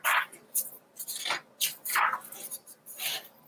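Paper rustling as cookbook pages and sheets are handled: a string of short, irregular swishes.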